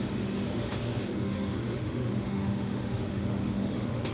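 Vegetables sizzling on a hot teppanyaki steel griddle over a steady low rumble of the griddle's exhaust hood, with sharp clicks of the chef's metal spatula on the plate about a second in and near the end.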